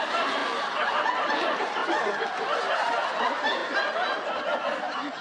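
Studio audience laughing: a sustained wave of many voices that begins to fade near the end.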